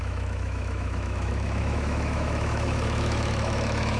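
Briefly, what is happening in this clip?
JCB 3DX backhoe loader's four-cylinder diesel engine running, its pitch and loudness shifting several times as the machine works.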